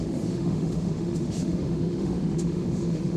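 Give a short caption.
Steady cabin noise of an Airbus A320-216 taxiing on the ground, its CFM56 engines running at taxi power, heard from inside the passenger cabin. A few faint ticks or rattles sound now and then over the steady noise.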